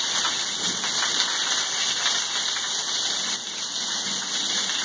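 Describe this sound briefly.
Heavy rain mixed with small hail falling steadily on the yard and porch, a constant hiss.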